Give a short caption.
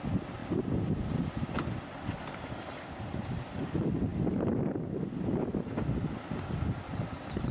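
Jeep Wrangler engine revving in repeated short surges as the Jeep crawls over rocks, settling back toward idle in between.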